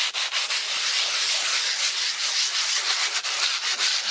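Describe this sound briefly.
A painted window sill is hand-sanded with a sheet of sandpaper in quick back-and-forth rubbing strokes.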